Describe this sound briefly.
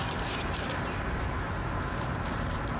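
Soft knocks and rustles as sapodilla fruits are set down one by one into a cardboard box lined with dried leaves, the fruits tapping against each other and the cardboard.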